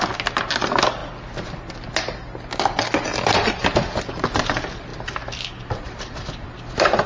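Clicks, knocks and rattles of a clear plastic storage box being handled as foam roller covers are taken out of it, with a sharp click about three seconds in and another near the end. A steady low hum sits underneath.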